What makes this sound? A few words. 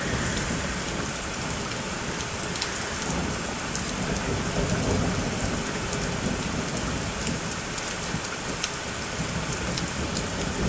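thunderstorm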